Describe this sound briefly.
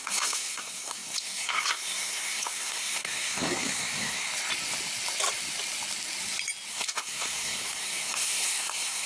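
Vegetables stir-frying in a black steel wok: a steady sizzle with the scraping and clatter of a wooden spatula turning them against the pan.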